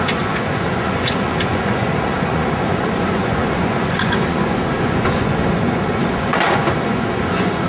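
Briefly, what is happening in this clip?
Chevrolet Monte Carlo SS engine with a Holley 600 carburetor running steadily.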